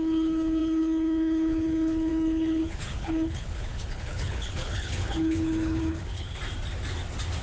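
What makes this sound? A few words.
vehicle horn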